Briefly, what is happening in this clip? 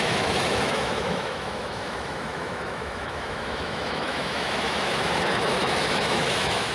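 Sea surf at the shoreline: small waves breaking and washing up the sand.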